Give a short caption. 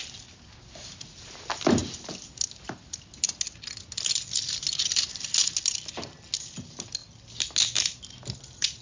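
Metal handcuffs clinking and clicking as they are handled and closed around a pair of wrists: a run of sharp metallic jingles and clicks, with a couple of duller thumps.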